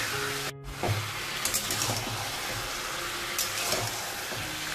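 Marinated chicken pieces sizzling in hot mustard oil in a metal kadai on a high flame. A metal spatula turns them, scraping against the pan a few times. The sound drops out briefly just under a second in.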